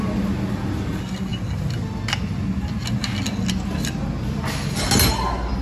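Small metal clicks and clinks of a pick tool prying the piston-pin circlips out of a motorcycle engine's pistons, with one louder clink about five seconds in, over a steady background hum.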